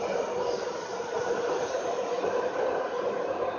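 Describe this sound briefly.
Electric commuter train running through a station: steady rail and wheel noise with faint high squealing tones over it.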